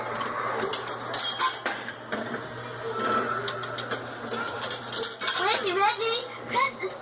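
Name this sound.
clinks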